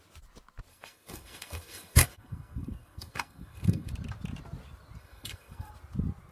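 A sharp click about two seconds in, among lighter knocks and clicks and low rumbling handling noise from a handheld phone camera moving about outdoors.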